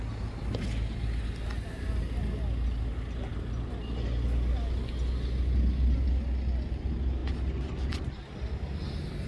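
Road traffic: cars passing, heard as a steady low rumble that swells in the middle and drops away about eight seconds in.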